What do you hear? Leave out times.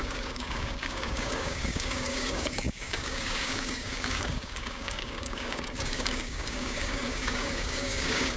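NS Bikes Synonym mountain bike ridden fast down a dirt and gravel singletrack: tyres rolling and crunching, the bike rattling, and wind on the microphone, with a few sharp knocks as it hits rocks and bumps.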